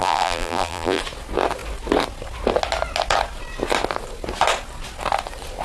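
Biting and chewing crunchy white chalk sticks: a quick, irregular run of sharp crunches and crackles.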